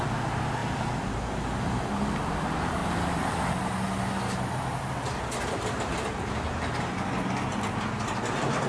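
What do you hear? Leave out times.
Road traffic on the street: cars passing close by, their engine hum and tyre noise swelling and fading one after another.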